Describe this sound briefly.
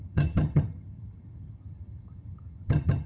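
Stainless steel measuring cup clinking against a glass mixing bowl as peanut butter is scraped and knocked out of it.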